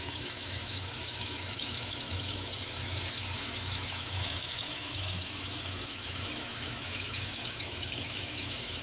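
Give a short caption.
Marinated prawns frying in hot oil in a pan.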